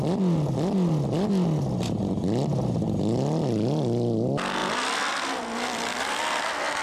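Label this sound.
dirt bike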